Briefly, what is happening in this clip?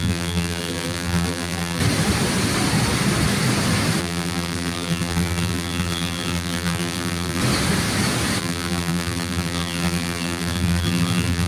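Steady outdoor background noise with birds chirping faintly in three short spells.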